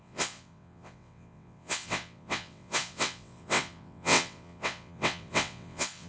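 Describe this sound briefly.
Salt-water-soaked mains power supply board of a powered Zenith VCR snapping and popping as the brine boils and arcs across the circuit: dozens of sharp pops at irregular intervals.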